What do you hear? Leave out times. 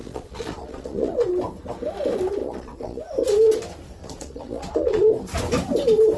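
Racing pigeons cooing again and again, with a few knocks and rustles as a bird is lifted out of a transport basket.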